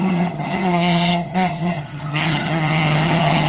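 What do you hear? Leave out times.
Peugeot 205 GTI rally car's four-cylinder engine running hard up a twisty climb.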